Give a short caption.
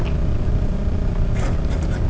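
Pembroke Welsh corgi chewing peanut-butter-covered apple slices and licking them from a stainless steel bowl.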